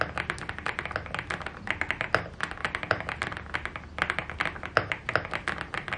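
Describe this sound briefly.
Fast continuous typing on a GG75 mechanical keyboard with JWK Illusion switches and Aifei doubleshot SA-profile keycaps, modded with PE foam, two layers of tape and its silicone PCB dampening cut out: a dense run of keystrokes.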